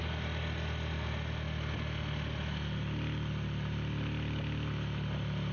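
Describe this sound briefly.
Engine drone of a small motor vehicle heard from inside its passenger cab while riding along, loud and continuous, its pitch shifting now and then as it changes speed.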